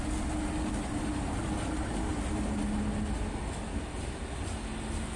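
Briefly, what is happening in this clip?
Green DF4 'watermelon' diesel-electric locomotives hauling a works train of loaded flatcars past at close range: a steady diesel engine drone over a low rumble of the train's running gear.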